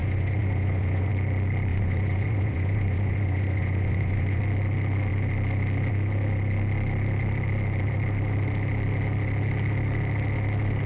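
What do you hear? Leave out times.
Steady drone of a moving vehicle's engine and road noise, heard from aboard the vehicle while cruising. Loud and even throughout, with a deep hum and a fainter high whine over it.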